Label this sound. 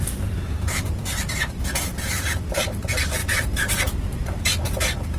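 freight train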